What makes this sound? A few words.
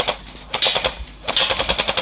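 airsoft gun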